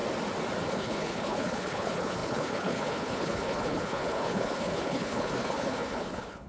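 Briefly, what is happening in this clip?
Rushing water of a shallow set of river rapids, a steady, even rush.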